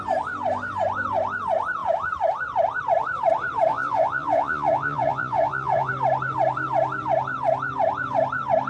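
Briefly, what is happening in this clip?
Vehicle siren sounding in a fast yelp, its pitch sweeping up and down over and over without a break.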